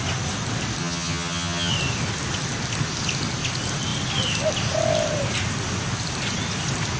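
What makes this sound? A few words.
animal calls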